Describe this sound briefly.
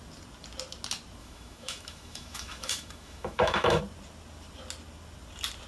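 Scissors snipping open a small candy-kit powder packet: scattered short snips and clicks.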